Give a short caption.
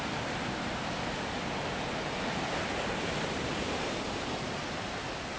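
Pacific Ocean surf washing in among rocks and over sand: a steady rush, with the hiss of the wash swelling a few times as waves come in.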